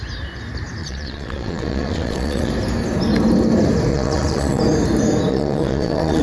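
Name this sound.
birds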